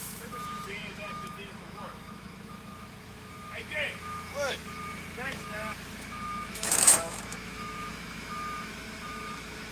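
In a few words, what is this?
back-up alarm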